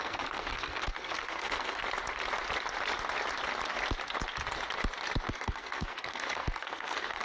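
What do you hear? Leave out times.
Crowd applauding steadily.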